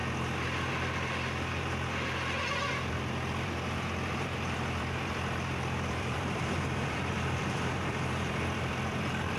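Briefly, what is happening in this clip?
Swaraj 735 XT tractor's three-cylinder diesel engine running steadily while pulling a trolley, heard from the driver's seat.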